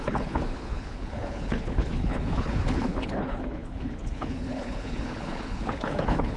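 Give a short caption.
Specialized Kenevo SL electric mountain bike ridden down a dirt singletrack: tyres rolling over the dirt.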